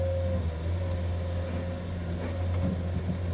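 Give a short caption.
Bobcat T650 tracked skid steer's 2.4-litre four-cylinder turbo diesel running steadily as the loader works, with a higher whine coming and going over the engine hum.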